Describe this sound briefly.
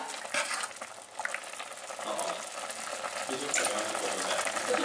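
A metal ladle scoops braised chicken and sauce out of a stainless steel pot, scraping and clinking against the pot. Several sharp knocks of metal on metal come through.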